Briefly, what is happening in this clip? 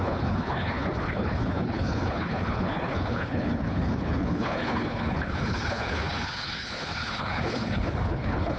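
Steam tank locomotives running past, a steady rumble of wheels and working engines.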